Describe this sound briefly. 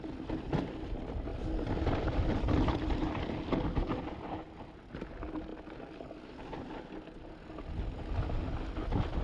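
Canyon Spectral AL 6.0 mountain bike rolling over a dusty, rocky trail: a steady crunch of tyres on gravel and rattling of the bike, over a low rumble of wind on the microphone, with a few sharp knocks.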